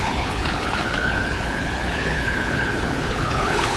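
A faint distant siren: one slow rise and fall in pitch over a few seconds, above low hiss, with a light click about a second in.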